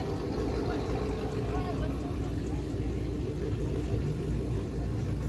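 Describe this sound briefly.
Car engines running at a drag strip, a steady low rumble with people talking in the background.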